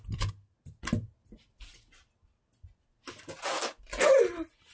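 Scattered knocks and rustles, then a brief hiss and a loud breathy burst with a short falling pitch, a little past four seconds in.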